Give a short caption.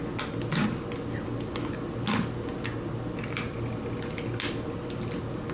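Scattered sharp clicks and taps from cooked shrimp being peeled by hand and from a spoon and fork knocking against a ceramic plate, over a steady low background hum.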